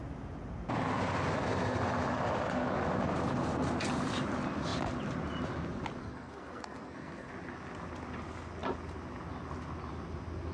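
Road traffic noise that starts abruptly about half a second in and slowly fades, with a few sharp knocks, the loudest about four and a half and eight and a half seconds in.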